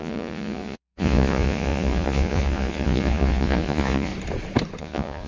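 Mountain bike rolling fast over a dirt trail: tyre rumble with knocks and rattles from the bike over bumps, and wind buffeting the action camera's microphone. The sound drops out completely for a moment about a second in, then resumes.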